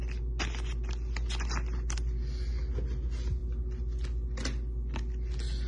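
Football trading cards being handled and flipped between the hands: scattered light clicks and rustles of card edges, one sharper click a little past the middle. A steady low hum underlies them.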